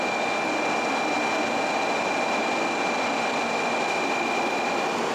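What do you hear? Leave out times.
A 700 series Rail Star shinkansen rolls slowly into the platform and draws to a stop, a steady rumble and hiss. Over it a steady high whine of several tones holds.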